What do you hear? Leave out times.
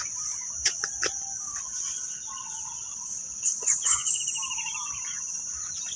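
Rural outdoor ambience: a steady high insect drone with many birds chirping and calling, including short descending trills.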